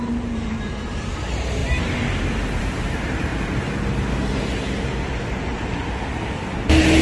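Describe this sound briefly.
Street traffic noise: cars running and passing along a city road. A louder vehicle engine.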